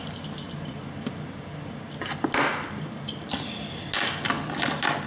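Small tools, such as tweezers, being handled and set down on a workbench: a few scattered light clicks and taps, the sharpest about two and a half seconds in and again just after four seconds.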